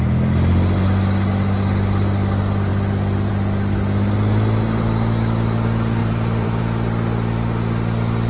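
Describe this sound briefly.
Mitsubishi four-cylinder engine of a 500-litre self-propelled air-blast orchard sprayer running steadily while the blower fan pushes out spray mist.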